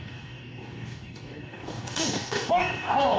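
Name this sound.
swords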